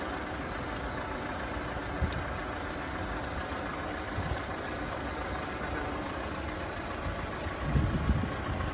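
Steady low rumble of road vehicles idling at a closed level crossing, with a few low thumps about seven and a half seconds in.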